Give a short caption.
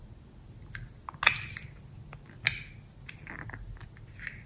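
Small plastic cosmetic containers (lipstick and lip-gloss tubes) being handled, with a few short, sharp plastic clicks as caps are twisted and pulled off.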